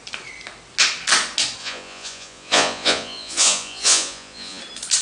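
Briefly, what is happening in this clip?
A Kinder Joy plastic egg being handled and opened: irregular sharp crackles and clicks of the thin plastic shell and its peel-off seal.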